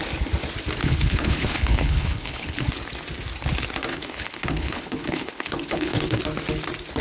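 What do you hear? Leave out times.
Bicycle tyres rolling over dry fallen leaves, a continuous crackling and crunching with many sharp clicks and knocks as the bike jolts over the rough forest floor.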